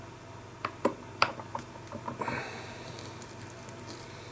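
A few light clicks and ticks, then a brief rustle, from hands handling fly-tying materials and tools at the vise.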